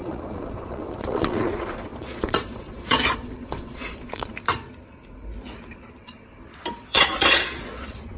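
A metal utensil knocking and clinking against a stainless-steel cooking pot of boiling broth: a few sharp knocks at uneven intervals over a low steady background, the loudest pair about seven seconds in.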